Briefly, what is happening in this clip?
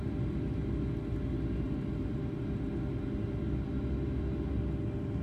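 Boeing 757 jet engines spooling up to takeoff thrust, heard from inside the cabin.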